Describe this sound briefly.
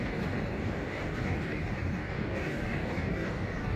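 Covered goods wagons of a long freight train rolling past close by, a steady rumble with the clickety-clack of wheels over rail joints.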